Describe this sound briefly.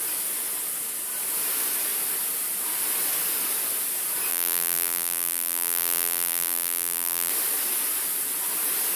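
Concept2 rowing machines' air flywheels spinning up as rowing begins.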